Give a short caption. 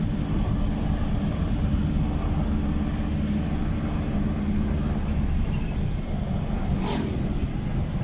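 Inside a moving vehicle: steady engine hum and tyre rumble while driving.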